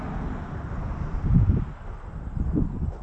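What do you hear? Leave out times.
Low, gusty wind rumble on the microphone of a camera carried on a pole while walking outdoors, with a few bumps from handling or steps.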